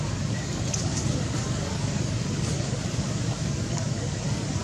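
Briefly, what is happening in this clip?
Steady low rumbling background noise outdoors, with no distinct events standing out.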